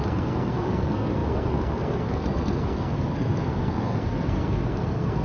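Steady low hum of outdoor city ambience, like distant traffic, with a few faint scattered ticks over it.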